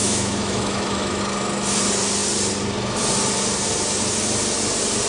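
Paint sprayer spraying wall paint: a steady motor hum under a loud hiss of spray that starts and stops several times as the trigger is pulled and released.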